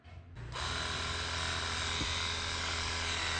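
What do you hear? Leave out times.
A few light clicks and taps of a brass quick-connect nozzle fitting being handled.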